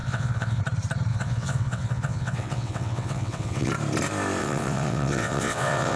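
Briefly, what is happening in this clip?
Kawasaki GTO 125's two-stroke single-cylinder engine idling steadily close to its chrome silencer.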